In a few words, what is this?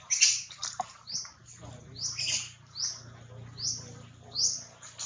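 animal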